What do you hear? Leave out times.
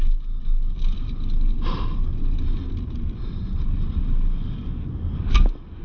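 Mountain bike rolling fast down a packed-dirt trail, heard from a camera on the bike: a steady rumble and rattle from the tyres and frame, with sharp clacks as it hits bumps, the loudest three spread through the run.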